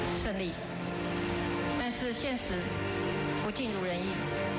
Taiwan's presidential election, Concession speech, Sony ECM-MS907, Sony Hi-MD MZ-RH1
新北市 (New Taipei City), 中華民國